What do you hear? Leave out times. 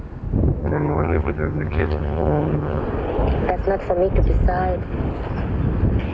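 Wind rushing over the microphone of a ride camera as a low, steady rumble.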